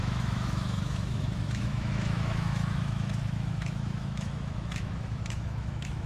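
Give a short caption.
Road traffic on a bridge road: a small truck and motorcycles running, giving a steady low engine rumble.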